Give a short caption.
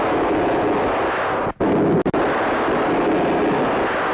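Film soundtrack of a car driving at speed: a loud, dense, steady engine-and-road noise.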